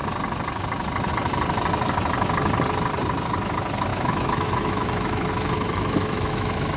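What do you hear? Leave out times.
Scania R450 tractor unit's 13-litre straight-six diesel idling steadily, with a few light clicks on top.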